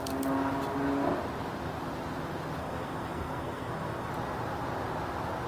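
Steady low background noise of a room, with a faint pitched hum for about a second near the start and a couple of light ticks from paper being handled.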